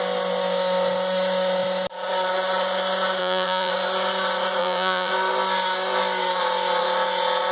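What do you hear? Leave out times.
Corded electric palm sander running steadily against a fiberglass boat hull, a constant motor drone and buzz.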